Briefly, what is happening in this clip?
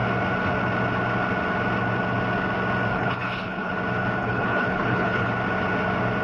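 Heavy diesel engine idling steadily, with a constant high whine over the low hum.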